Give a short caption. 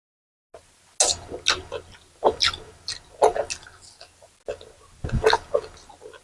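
Close-miked chewing and lip-smacking of a person eating pork meatballs and rice.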